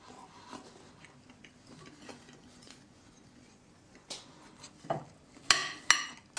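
A kitchen knife cutting a breaded chicken schnitzel on a ceramic plate. The first half holds faint handling sounds; then the blade clicks and scrapes against the plate several times, the loudest two strokes about five and a half seconds in.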